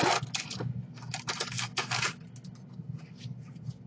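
Trading-card pack wrapper being torn open, a loud crinkling rip at the start, then a run of light clicks and rustles as the stack of cards is handled, fading to faint ticks.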